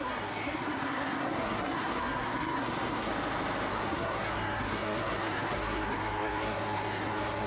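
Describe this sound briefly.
A large engine running steadily with a constant hum.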